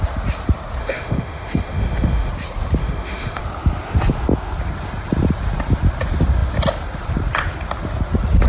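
Footsteps on hard ground at a creek's edge: irregular short knocks and scuffs, with a few sharper clicks near the end and a louder bump about eight and a half seconds in.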